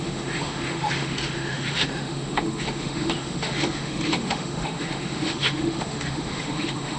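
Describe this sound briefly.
Chickens clucking in the background, with scattered light clicks and taps throughout.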